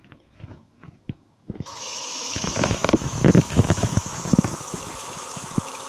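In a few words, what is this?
water tap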